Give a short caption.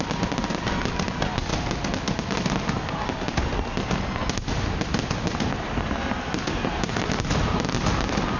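Aerial fireworks display in full barrage.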